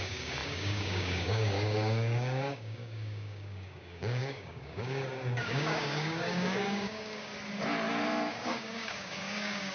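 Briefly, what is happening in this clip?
Ford Escort Mk2 rally car engine revving hard, its pitch climbing and dropping again and again through gear changes, over several separate passes cut one after another.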